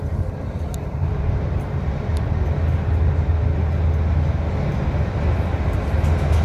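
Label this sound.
vehicle engine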